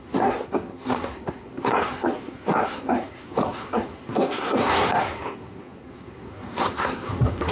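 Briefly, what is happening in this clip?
Kitchen knife dicing eggplant on a wooden cutting board.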